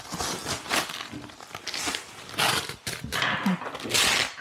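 Clear plastic packaging bag and wrapping being crumpled and handled, in a run of crinkling, rustling bursts that are loudest about two and a half seconds in and again near the end.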